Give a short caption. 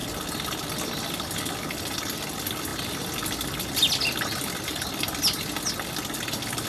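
House sparrows chirping.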